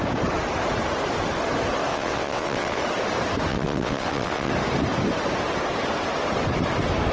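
Shallow mountain river rushing over rocks below, a steady rushing noise, with irregular gusts of wind buffeting the microphone several times.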